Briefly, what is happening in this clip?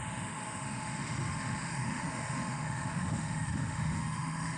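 Steady background noise of street traffic.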